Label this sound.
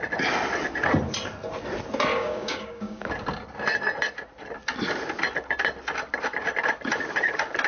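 ratchet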